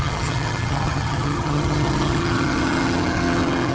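2012 Ducati Monster 696's air-cooled L-twin running through Akrapovic slip-on exhausts. The engine note dips slightly, then rises steadily from about a second in as the bike accelerates out of a turn, over steady wind noise.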